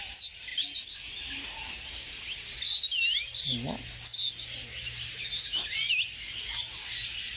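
Aviary birds chirping and calling: many short, quick whistled notes, several sliding up and down, overlapping throughout.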